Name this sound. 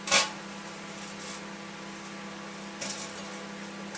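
microwave oven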